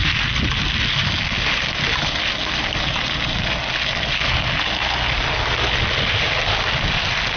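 Wind buffeting the microphone in a steady, fluctuating low rumble, with a fainter crackling hiss above it.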